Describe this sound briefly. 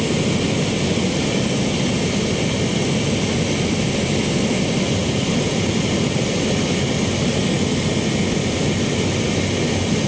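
The engine and propeller of a single-engine propeller aircraft running with a steady drone in flight, heard from inside the cockpit.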